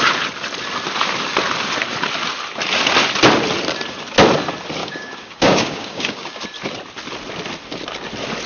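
Banana leaves rustling and crackling as they are grabbed and pushed through, with three sharp cracks about three and a half, four and a half and five and a half seconds in.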